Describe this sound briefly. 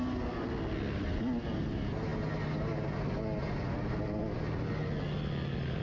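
Off-road motorcycle engine running under way and revving.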